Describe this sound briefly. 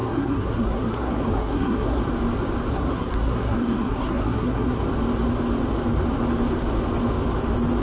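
Car cabin noise picked up by a windscreen dash cam while driving: steady engine and tyre drone with a constant low hum and no distinct events.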